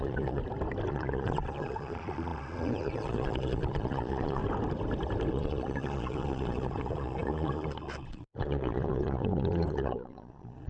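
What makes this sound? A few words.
underwater bubbles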